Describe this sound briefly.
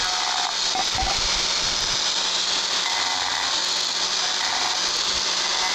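Small angle grinder with a segmented diamond disc running at full speed while it scores crossing cuts into the back of a porcelain tile. The motor keeps up a steady high whine.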